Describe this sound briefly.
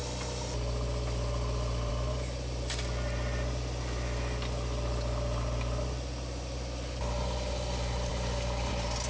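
Heavy diesel engine of earthmoving machinery running steadily at low revs, with a few sharp knocks.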